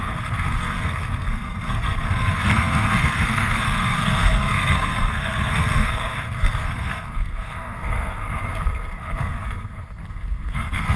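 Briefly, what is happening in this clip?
Wind buffeting a helmet-mounted action camera, a continuous uneven rumble and hiss that rises and falls in gusts.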